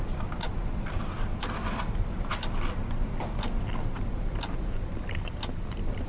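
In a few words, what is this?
clock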